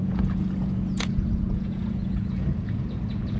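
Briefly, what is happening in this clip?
Steady low electric hum from a bass boat's bow-mounted trolling motor.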